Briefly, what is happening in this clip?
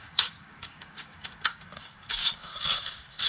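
Hand socket ratchet clicking in short runs, turning a bolt on a motorcycle's plastic radiator cover.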